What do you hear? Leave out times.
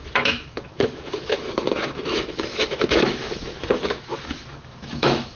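A cardboard plastic-model-kit box being handled and opened: rustling and crinkling of the shrink-wrap and cardboard, broken by a few sharp knocks of the box and its lid against a hard tabletop.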